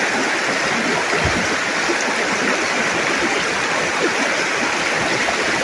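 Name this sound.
creek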